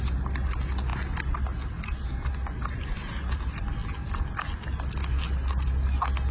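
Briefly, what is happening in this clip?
Baby monkey biting and chewing strawberries: many small, sharp clicks scattered throughout, over a steady low rumble.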